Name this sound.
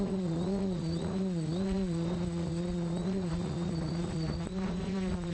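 quadcopter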